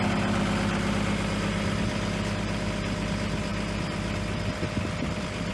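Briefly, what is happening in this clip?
Hyundai Robex 235 LCR-9 tracked excavator's diesel engine idling steadily.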